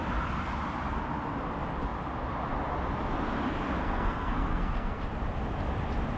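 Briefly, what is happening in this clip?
Bicycle ride on damp tarmac: steady low wind rumble on the handlebar camera and tyre hiss, swelling and easing as the ride goes on, with a few sharp knocks.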